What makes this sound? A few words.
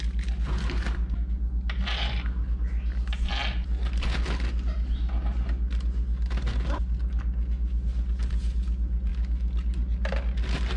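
plastic bag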